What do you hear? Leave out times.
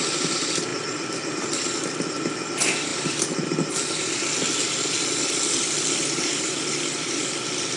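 Two fidget spinners, one metal and one white, spinning on their bearings, a faint steady whirring hiss.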